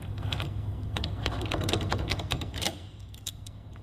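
Rapid, irregular clicking and clatter of hand tools working a motorcycle's handlebar lever guard loose, dense for the first three seconds and then only a few scattered clicks.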